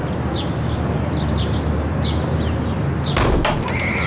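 Birds chirping over steady outdoor hiss, then a single loud whack about three seconds in: a swung object striking a person's head. A thin, high held tone begins near the end.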